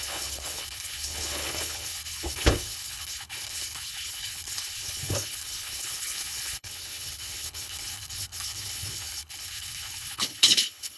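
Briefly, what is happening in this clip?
Chopped onions and mustard seeds sizzling steadily in hot oil in a non-stick frying pan, stirred with a nylon spatula that scrapes and clicks against the pan now and then.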